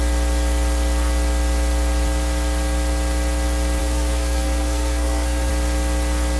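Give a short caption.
Steady electrical mains hum with a ladder of higher buzzing overtones and a hiss underneath.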